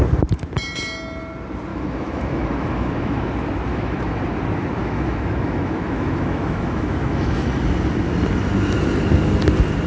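Steady vehicle and traffic noise on a city street, with a few sharp knocks and a brief metallic ringing tone about half a second in.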